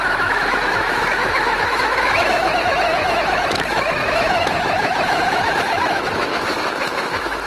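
Radio-controlled truck's motor and drivetrain whining as it drives, the pitch rising and falling with the throttle, over a constant crackle of small clicks from the tyres on gravel.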